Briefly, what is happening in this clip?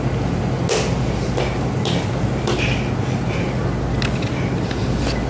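About half a dozen short, sharp taps scattered irregularly over a steady low hum: a baby's hands patting a hardwood floor as he crawls.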